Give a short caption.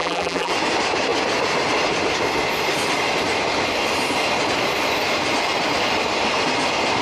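A long container freight train passing close by at speed.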